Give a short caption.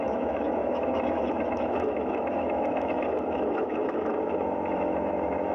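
Side-by-side UTV engine running steadily at low, even speed, heard from inside the open cab as it crawls along a dirt trail, with no revving.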